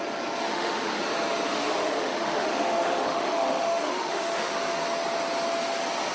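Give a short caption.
A steady machine-like rushing noise that swells gently in level, with a constant mid-pitched whine through it.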